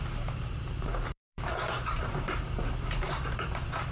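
Trading cards and a card pack wrapper being handled: faint rustling and small scattered clicks. A short gap of silence cuts in a little over a second in.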